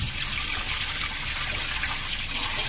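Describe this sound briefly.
Tap water pouring into a metal pot of basmati rice while a hand swishes and rubs the grains through the water to wash them, with splashing and sloshing.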